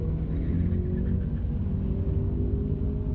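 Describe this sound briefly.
A Holden VZ SS Ute's 5.7-litre V8 idling steadily, heard from inside the cabin.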